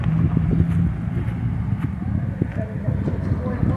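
Street ambience with a steady engine hum from traffic that fades about a second in, and irregular soft thuds of footsteps on grass.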